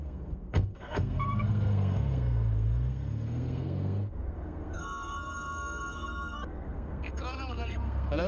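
A car door thumps shut, then the car's engine runs and revs, its pitch rising and falling as the car pulls away. About five seconds in, a phone rings steadily for about a second and a half, and a man starts speaking near the end.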